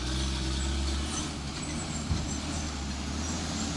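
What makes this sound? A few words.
dump truck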